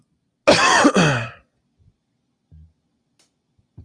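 A man clearing his throat once, a loud burst of about a second.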